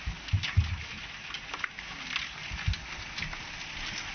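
Hail and heavy rain pelting a wooden deck: a steady rain hiss with scattered, irregular ticks of hailstones striking, and a few dull thumps in the first second and again about three seconds in.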